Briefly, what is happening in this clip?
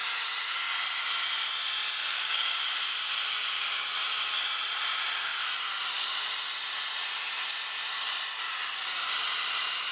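Electric drill spinning an abrasive sanding wheel against carved wood: a steady high-pitched motor whine over the rasp of sanding, its pitch dipping briefly and recovering several times.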